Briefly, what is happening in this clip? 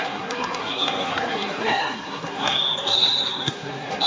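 Spectators at a volleyball match shouting and talking over one another, with short knocks of the ball being struck during play.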